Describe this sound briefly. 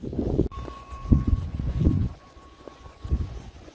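Wind buffeting the microphone.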